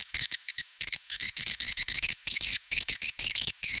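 Loud, scratchy rustling of a clip-on microphone rubbing against clothing: a dense, irregular run of crackles that cuts off abruptly just after the end.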